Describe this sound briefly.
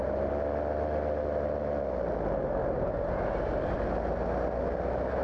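Paramotor engine and propeller running close to the microphone, the pitch sagging and climbing back several times as the throttle is eased off and opened up again in flight.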